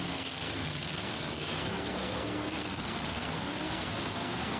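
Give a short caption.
Several demolition-derby farm trucks' engines revving up and down again and again, their pitch rising and falling, over tyre and crowd noise, with a few bangs from the trucks colliding.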